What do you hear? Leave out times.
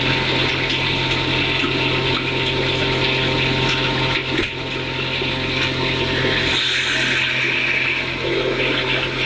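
9ZF-400 integrated feed grinder running steadily as dried corn kernels feed from its hopper and are crushed. The sound is a constant motor hum under a dense rushing rattle of grain.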